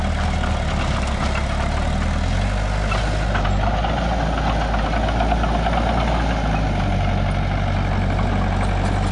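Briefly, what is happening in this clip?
Small crawler bulldozer's diesel engine running steadily under load while pushing and levelling earth, its pitch dipping and recovering a few times as the load changes, with occasional sharp clanks.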